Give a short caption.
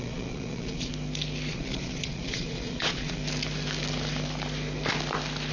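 Reformed gym chalk blocks, made with gel so they crumble messily, being squeezed and crushed by hand over loose chalk powder.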